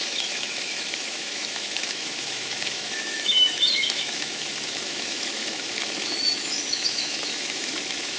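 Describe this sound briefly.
Hermit thrush singing.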